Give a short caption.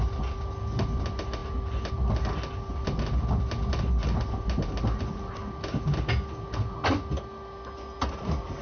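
Ride inside a battery-electric Heathrow ULTra pod: a low rumble of its rubber tyres on the concrete guideway under a steady two-note electric whine, with frequent clicks and rattles from the cabin.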